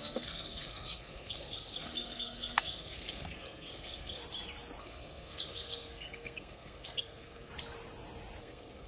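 European goldfinch singing: a fast, tinkling twitter of high notes for about seven seconds, then a few single call notes.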